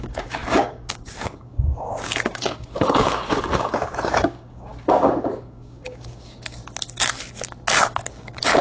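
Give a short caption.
Packs of Topps Allen & Ginter baseball cards and their cardboard hobby box being handled.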